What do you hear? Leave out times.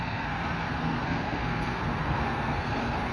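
Electric tram approaching and drawing up alongside a platform, its running noise growing steadily louder over a background of road traffic.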